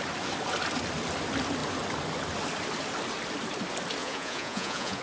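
Seawater sloshing and swirling between concrete wave-breaker blocks: a steady wash of water.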